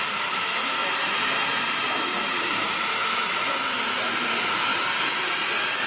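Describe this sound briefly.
Handheld hair dryer blowing steadily on high, its whine wavering up and down in pitch as it is swept over the paper.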